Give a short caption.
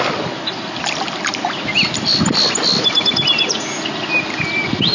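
Spawning fish splashing in shallow water at the river's edge.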